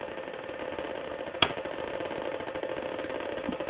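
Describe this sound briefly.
Homemade four-oscillator noise box droning: several steady tones held together.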